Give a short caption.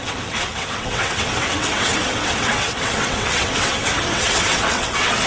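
Wooden handloom clattering: a steady, dense rattle of quick clicks and clacks from the loom's moving parts.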